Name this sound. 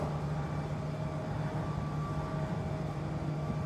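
machinery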